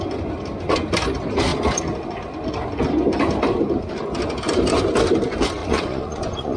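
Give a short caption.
Narrow-gauge train running along the track, heard from aboard: a steady low rumble with frequent irregular clicks and rattles from the wheels and carriage.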